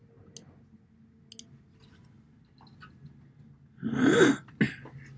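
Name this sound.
cough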